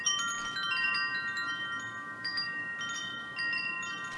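Soft wind chimes ringing: many high, clear tones struck over and over and overlapping, each ringing on.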